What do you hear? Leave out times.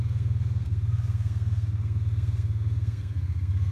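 John Deere Gator XUV 625i side-by-side's three-cylinder gasoline engine running steadily as the vehicle drives along, heard from the driver's seat.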